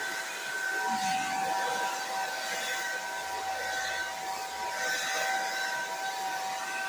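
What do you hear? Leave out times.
Handheld hair dryer running steadily: a whine made of several held tones over the hiss of blowing air, with small rises and dips in level.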